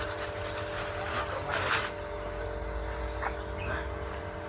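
Steady low hum of a running motor, with one short sharp noise about two seconds in.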